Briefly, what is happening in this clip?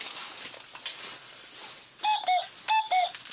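Small wooden bird calls clattering as a hand sorts through a basket of them.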